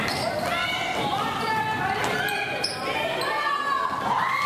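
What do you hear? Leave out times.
Basketball game sounds in a gymnasium: sneakers squeaking on the hardwood court and the ball bouncing, with shouting voices, echoing in the large hall.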